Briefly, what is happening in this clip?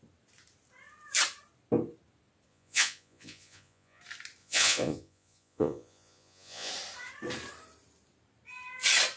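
A cat meowing several times, with about seven sharp, short scraping strokes of a hand tool spreading joint compound on a wall; the strokes are the loudest sounds.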